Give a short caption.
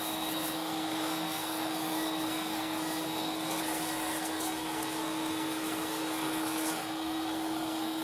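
Vacuum cleaner motor running steadily while its floor wand is worked over carpet: a constant hum with a thin high whine over the rush of air.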